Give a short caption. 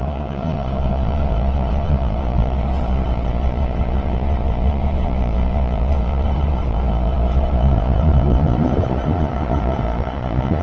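GBRf Class 66 diesel locomotive, with its two-stroke V12 engine, running with a steady low rumble and a constant whine as it hauls flat wagons loaded with rails.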